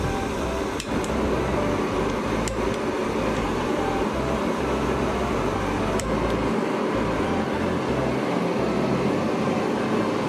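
Butane torch heads on cassette gas canisters burning with a steady jet hiss as they are lit one after another. Sharp clicks of the piezo igniters come about a second in, near three seconds and about six seconds in.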